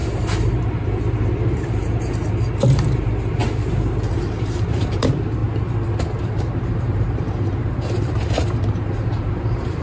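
A steady low hum of room noise, with a few small knocks or clicks, the two clearest about two and a half and five and a half seconds in.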